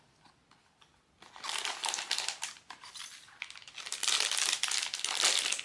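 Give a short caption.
Blind-box packaging crinkling as it is handled and opened by hand.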